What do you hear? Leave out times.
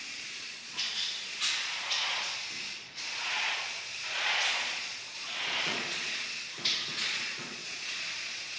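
Aerosol spray paint can hissing in many short squirts, one after another with brief pauses, as white paint is sprayed on.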